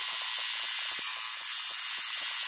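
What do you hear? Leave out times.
Electric tattoo machine buzzing steadily while its needle draws black outline work into the skin of a forearm.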